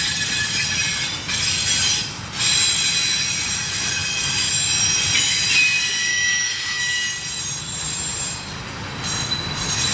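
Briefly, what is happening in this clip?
Double-stack intermodal well cars of a Norfolk Southern freight train rolling through a sharp curve: steel wheels squealing against the rail in high tones that shift and come and go, over a steady low rumble of wheels on track.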